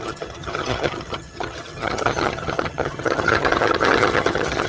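Traxxas Stampede RC monster truck driving over gravel with a boat trailer in tow: the motor's whine mixed with a dense rattle of tyres and trailer on the stones. It gets louder about two seconds in as the truck comes closer.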